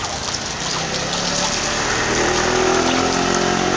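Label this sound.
vehicle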